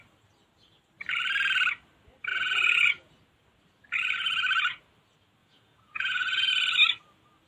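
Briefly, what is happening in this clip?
Civet calling over and over.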